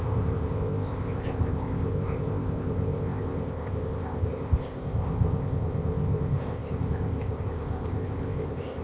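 Honeybees from a just-installed package buzzing as they fly around the hive, over a steady low hum that drops out for a couple of seconds midway. A few short high chirps sound in the second half.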